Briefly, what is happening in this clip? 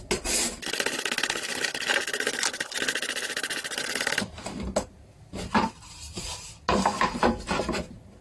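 Hand plane taking short, irregular rasping strokes across the face of a thin wooden board.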